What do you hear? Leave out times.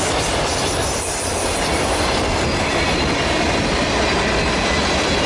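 Freight cars of a mixed freight train rolling steadily past close by: continuous loud wheel-on-rail noise.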